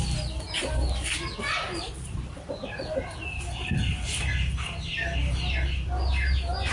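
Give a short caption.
Chickens clucking.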